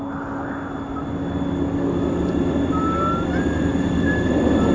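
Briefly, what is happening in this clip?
Jet airliner approaching, its engine noise growing steadily louder into a dense rushing sound, with a thin steady whine over it.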